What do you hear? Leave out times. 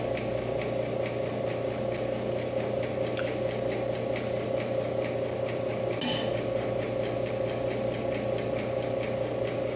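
Bread machine running its dough cycle.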